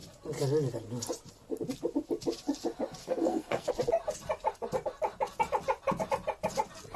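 A hen clucking in a quick run of short calls, about five or six a second, for several seconds.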